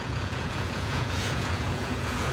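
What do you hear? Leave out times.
Steady rumble of a CSX freight train's hopper cars rolling past, steel wheels on the rails, with a few faint sharp clicks now and then.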